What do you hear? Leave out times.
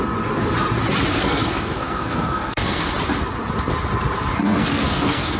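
Automatic spout-pouch filling and sealing machine running.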